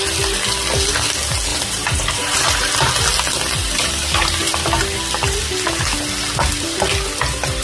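Shell-on green-lipped mussels stirred with a wooden spoon in a hot wok, sizzling in oil, with many sharp clicks as the shells knock against each other and the pan.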